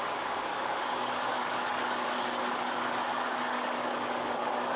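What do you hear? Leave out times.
A John Deere 9560RT track tractor's diesel engine idling steadily, growing gradually louder.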